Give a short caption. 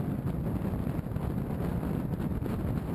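A car driving steadily at road speed, with wind on the microphone and low tyre and engine noise that holds steady throughout.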